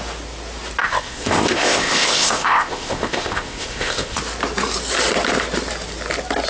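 A plastic bag of fine decorative gravel being picked up and handled, the bag rustling and crinkling. A sharp click comes about a second in, then a stretch of rustling, then scattered small crackles near the end.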